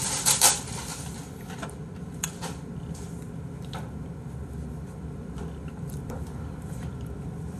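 A person eating: a loud breathy noise close to the microphone about half a second in, then quiet chewing with faint scattered clicks of dishes and cutlery.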